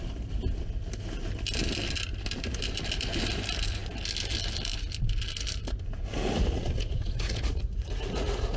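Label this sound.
food bag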